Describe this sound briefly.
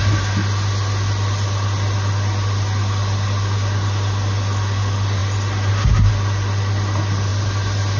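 Cheese doughnut balls deep-frying in a pot of oil: a steady sizzling hiss over a low steady hum.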